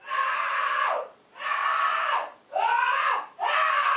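A person screaming: four loud screams in quick succession, each about a second long and dropping in pitch at its end.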